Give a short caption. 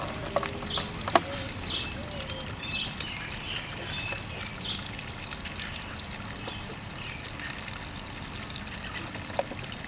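Water trickling and splashing in a koi pond as a Boston Terrier snaps and laps at the surface for floating fish food.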